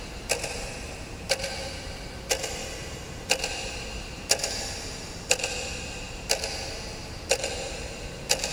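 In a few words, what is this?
clock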